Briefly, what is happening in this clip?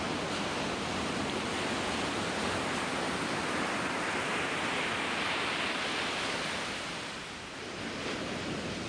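Ocean surf breaking and washing up a sandy beach.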